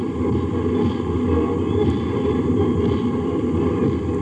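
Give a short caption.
Column of light tanks driving past, their engines and tracks making a steady, dense low noise.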